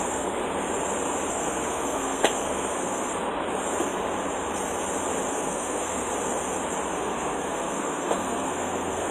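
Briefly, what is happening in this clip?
Steady rushing background noise with a few faint, short clicks.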